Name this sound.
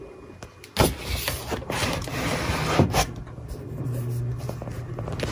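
toy train motor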